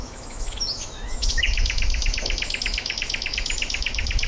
Weeley, Essex, UK - Nightingale with Clay Pigeon Shoot
Recorded with Olympus LS-10